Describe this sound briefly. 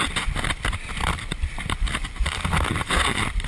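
Mountain bike riding over a rough dirt forest trail: tyres rolling on dirt and stones with frequent sharp knocks and rattles from the bike over bumps.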